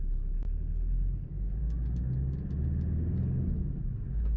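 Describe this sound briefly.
Motor vehicle driving: a steady low engine and road rumble.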